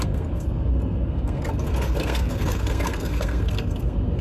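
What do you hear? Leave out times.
Steady low hum inside a car cabin, with light scrapes and rattles of ice in plastic cups as straws are stirred and sipped.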